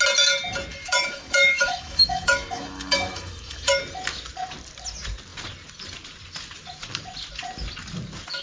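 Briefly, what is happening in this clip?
Cowbells clanking irregularly as a herd of dairy cows walks out to pasture.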